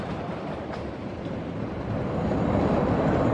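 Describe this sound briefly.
Wooden roller coaster train running along its wooden track: a loud, steady rumble and clatter.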